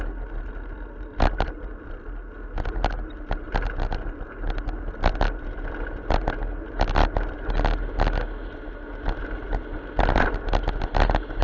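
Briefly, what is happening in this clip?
Bicycle rolling along a paved path, heard from a camera mounted on the bike.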